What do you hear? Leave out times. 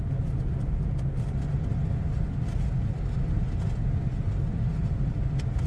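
Steady road noise from inside a moving car's cabin: engine and tyres running at a constant cruising speed, a loud, even low rumble.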